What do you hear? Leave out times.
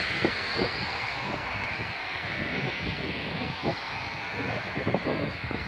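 A car driving past on the street.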